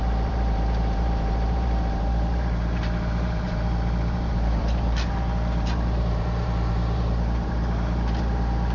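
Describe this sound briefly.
Logging tractor's engine running steadily at constant speed.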